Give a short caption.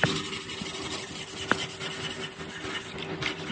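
Metal putty knife scraping thick old grease off a steel saw blade guard, in irregular strokes, with the blade wiped into a plastic bowl between scrapes.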